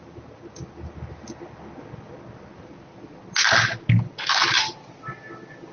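Mostly near silence, then a few short clattering, rustling handling sounds about three and a half seconds in as makeup brushes and products are picked up and set down on the table.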